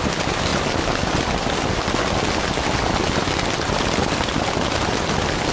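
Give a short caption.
Steady rain falling on a tent: a dense, even wash of countless small drop impacts, fuller in the low end, that holds at one level throughout.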